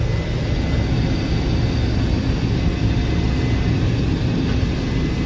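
Case IH 1680 combine running under load while threshing canola, heard from inside the cab: a steady low engine and machinery drone with a faint, even high whine over it.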